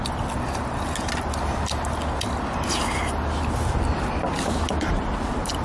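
A metal spoon clinking and scraping against a stainless steel camping cup while eating rice soup: a string of short sharp clinks, the loudest two about four and a half seconds in. A steady low hum runs underneath.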